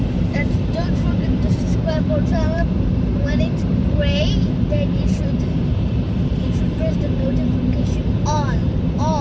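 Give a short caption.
Steady low rumble of a car on the move, heard from inside the cabin. Voices come and go over it.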